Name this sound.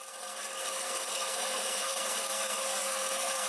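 lathe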